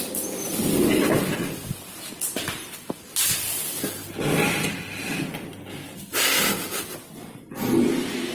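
Dishwasher door fitted with a kitchen cabinet front being opened and closed: rubbing and hissing sounds, a sharp knock about three seconds in, and a loud rush of noise about six seconds in.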